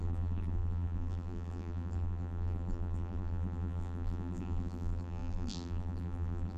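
Cat lapping water from a small glass fish tank: faint wet laps in quick succession, with one sharper click near the end.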